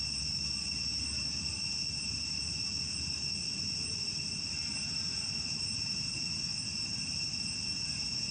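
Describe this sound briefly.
A steady, high-pitched insect chorus: several unbroken shrill tones run on without a pause, over a low rumble.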